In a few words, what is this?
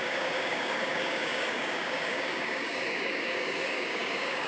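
gas torch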